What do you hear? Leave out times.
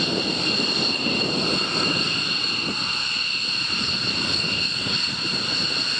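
F-15 Eagle fighters taxiing: their Pratt & Whitney F100 turbofans give a steady high-pitched whine over a rough, continuous rumble.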